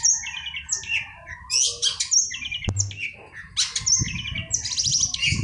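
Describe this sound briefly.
Long-tailed shrike (cendet) singing.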